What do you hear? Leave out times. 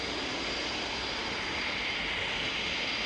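Twin Eurojet EJ200 turbofans of Eurofighter Typhoons.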